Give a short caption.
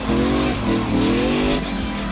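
Turbocharged BMW M60B40 4.0-litre V8 in a drifting BMW E30, revving hard, its revs climbing and dropping several times, over the screech of sliding tyres.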